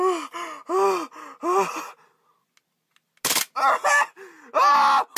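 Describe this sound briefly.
Gas-powered replica Glock 18 pistol fired in short full-auto bursts, each a sharp crack, with a toothbrush mounted on its slide and pressed into a man's mouth. Between the bursts come his strained, wavering cries of pain.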